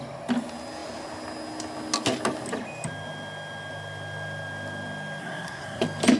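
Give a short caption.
Prusa i3 DIY kit 3D printer running after its hotend and bed have heated.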